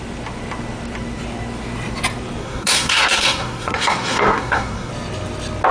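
MDF board being handled in a plastic miter box under a backsaw: a stretch of scraping about three seconds in, a quick run of knocks just after, and another knock near the end.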